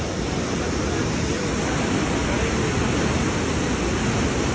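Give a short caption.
Floodwater pouring through the open gates of a river barrage and churning below it, a loud steady rushing noise from a river in high flood.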